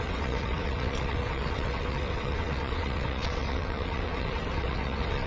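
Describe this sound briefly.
Heavy lorry's engine idling steadily, a constant low rumble.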